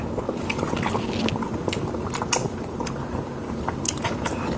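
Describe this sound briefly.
Two people eating fufu and soup with their hands, close to the microphone: wet chewing with sharp lip smacks scattered irregularly throughout.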